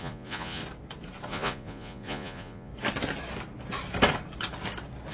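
Plastic snack packets being handled and sorted: irregular rustling and light taps, with a longer crinkle about three seconds in and a sharper tap a little after four seconds.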